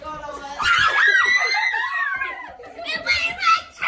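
A woman's high-pitched scream, starting about a second in and lasting about a second and a half, its pitch sliding up and down. It is followed by choppy laughter near the end.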